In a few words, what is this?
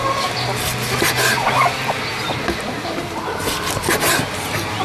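knife chopping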